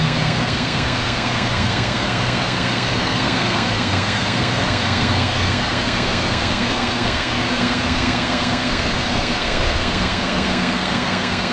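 Outdoor ambience: a steady hiss with the low hum of distant road traffic, swelling louder between about five and eleven seconds in.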